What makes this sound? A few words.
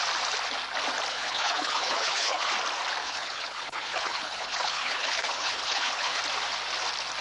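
water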